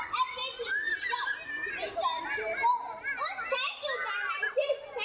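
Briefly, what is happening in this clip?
Children's voices speaking, several at once and overlapping, picked up through stage microphones.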